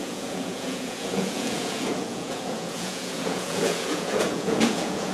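Small air blower running steadily, pushing air through a pipe into a charcoal smelting fire. A few sharp knocks and clatters come near the end.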